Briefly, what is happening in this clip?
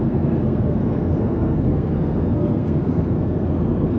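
Steady cabin noise of a Boeing 737-700 heard from a passenger seat: its CFM56-7B jet engines and the airflow over the fuselage make an even, low rumble with no change in pitch or level.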